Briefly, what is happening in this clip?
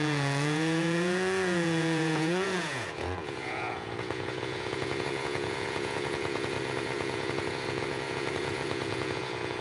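Echo Timberwolf two-stroke chainsaw cutting a large red oak log.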